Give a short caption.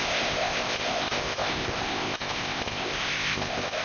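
Wind buffeting over the microphone of a camera mounted on a moving motorcycle, loud and distorted, with a few brief dropouts.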